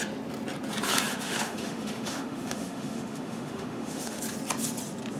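Cardboard mini-LP replica CD sleeves being handled: a few soft rustles and sliding scrapes of card against card as a sleeve is pulled apart and turned over, over a faint steady hum.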